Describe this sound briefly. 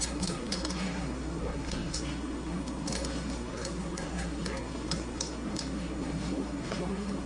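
Steady electrical mains hum, with scattered faint metallic clicks and taps as a chisel and its small clamp are handled and adjusted.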